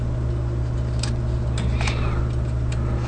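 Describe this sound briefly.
Paper pages of a booklet being handled and turned: scattered light clicks.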